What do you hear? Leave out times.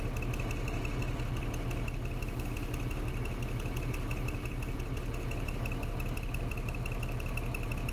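Flyer D40-LF city bus engine idling steadily, heard from inside the cabin, with a steady high whine alongside.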